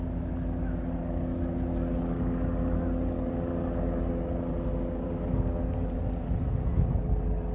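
Diesel locomotive horn sounding a long, steady multi-note chord from down the track, over a low rumble.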